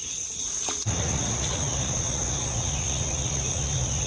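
A steady, high insect chorus buzzing without a break. A click about a second in, after which a low steady rumble sets in under it.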